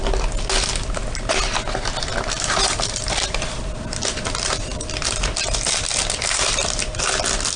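Foil wrapper of a Topps Museum Collection trading card pack being torn open and crumpled by hand: irregular crinkling and tearing, busiest near the middle and again near the end.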